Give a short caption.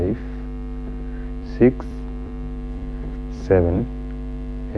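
Steady electrical mains hum throughout.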